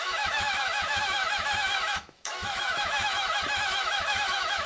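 Honda CB750 inline-four cranking on its electric starter in two goes, with a short break about two seconds in: a wavering starter whine over regular low pulses as the engine turns over. The engine is firing but not catching and running on its own.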